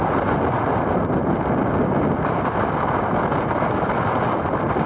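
Steady rush of wind buffeting the microphone of a camera riding on a bicycle going fast downhill.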